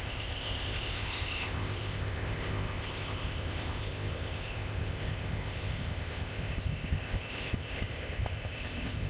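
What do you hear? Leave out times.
Steady low rumble of a car driving on a freeway, heard from inside the cabin: tyre and engine noise.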